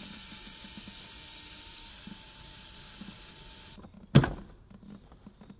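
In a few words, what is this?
power screwdriver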